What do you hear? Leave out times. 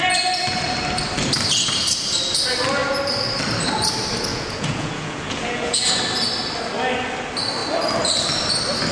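Basketball game sounds in a gym: a ball dribbling and bouncing on the hardwood floor, short high-pitched squeaks from shoes, and players calling out, all echoing in the large hall.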